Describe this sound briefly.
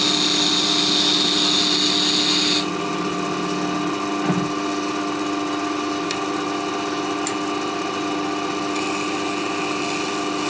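Record Power wood lathe running with a steady motor hum while a gouge cuts a spinning hardwood blank, roughing it round.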